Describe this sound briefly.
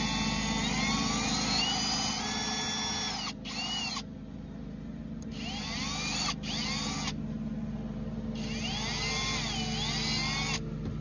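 Milwaukee cordless drill with a step bit drilling out the pinhole in a plastic bed plug. It runs in about four short bursts, each spinning up with a rising whine, over a steady low hum.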